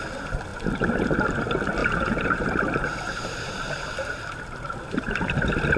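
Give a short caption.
Scuba diver breathing through a regulator underwater.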